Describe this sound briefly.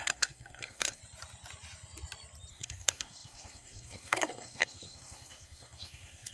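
Steady high-pitched insect drone.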